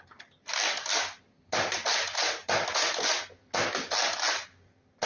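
Nerf Roblox Viper Strike spring-powered dart blaster firing six shots, about one a second. Each is a sharp pop with a short noisy tail.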